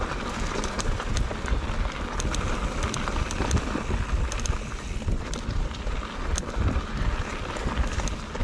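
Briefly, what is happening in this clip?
Mountain bike riding down a dirt trail strewn with dry leaves: wind rumbling on the microphone over steady tyre noise, with frequent sharp clicks and clatter from the bike over bumps.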